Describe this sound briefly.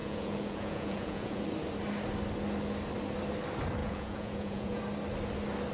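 A CNC gantry drilling and milling machine running, a steady mechanical drone with a constant hum.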